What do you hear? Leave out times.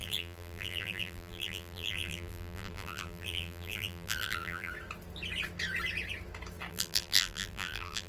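Budgerigars chattering in a continuous run of short chirps while mating.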